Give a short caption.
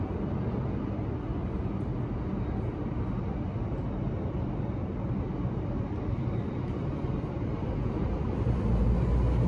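Inside a Bombardier Movia C951 metro car running between stations: a steady rumble of wheels and running gear.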